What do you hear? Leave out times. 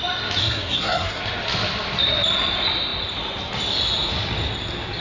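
Indoor hockey play in a reverberant sports hall: irregular sharp clacks of sticks on the ball and ball against the wooden boards, short high squeaks of shoes on the court floor, and scattered voices calling out.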